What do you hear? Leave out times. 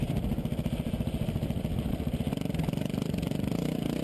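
KTM LC4 620's single-cylinder four-stroke engine running hard off-road, its pitch swinging up and down as the throttle opens and closes.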